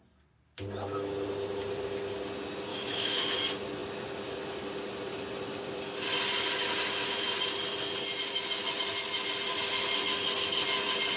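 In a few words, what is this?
band saw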